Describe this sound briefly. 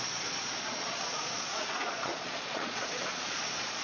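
Thermonox cup form-fill-seal machine running.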